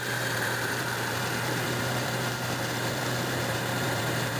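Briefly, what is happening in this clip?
Combine harvester running at working speed while cutting soybeans.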